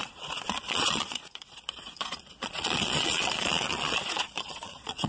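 Rustling and scraping of a small cardboard perfume box and its packaging being handled as the bottle is taken out, in two stretches, with a sharp knock about five seconds in.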